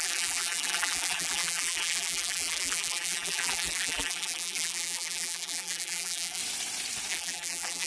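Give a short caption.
Amudi fish frying in hot oil in a karai, a steady loud sizzle. It is loudest as the fish first go into the oil, eases.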